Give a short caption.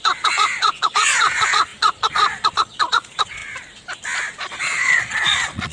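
Farmyard animals calling: a few soft calls.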